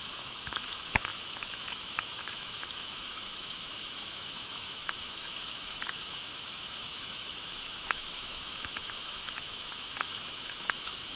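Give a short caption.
Steady rain falling on a shallow creek and the leaf litter around it.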